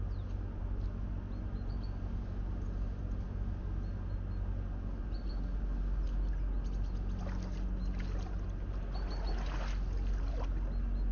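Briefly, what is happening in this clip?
Bare feet wading through shallow lake water.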